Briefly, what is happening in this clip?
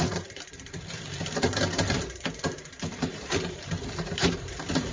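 Bicycle drivetrain turning in a workstand: the chain runs over the spinning rear cassette and through a Rotor hydraulic rear derailleur, with a rapid ratcheting click.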